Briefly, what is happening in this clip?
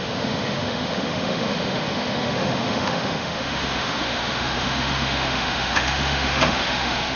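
A 2012 Land Rover LR4's 5.0-litre V8 running at low speed as the SUV crawls an off-road trail.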